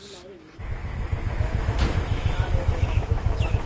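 Motorcycle engine running while riding, a rapid low thumping under wind noise on the microphone. It cuts in about a second in.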